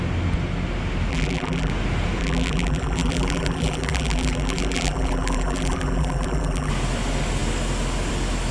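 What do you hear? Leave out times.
SKM Tricity electric multiple-unit commuter train pulling out along the platform: a steady rumble of wheels and traction motors, with a few sharp clicks over the rails.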